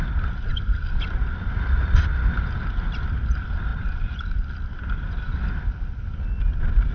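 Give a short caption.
Wind rumbling on a chest-mounted GoPro's microphone over open water while a spinning reel is cranked against a hooked fish, with a faint steady whine throughout.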